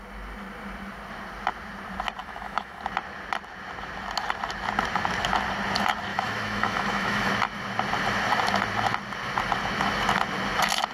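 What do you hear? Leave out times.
Skis sliding and scraping over groomed piste snow on a downhill run, a steady hiss that swells and fades, with frequent sharp clicks and knocks throughout.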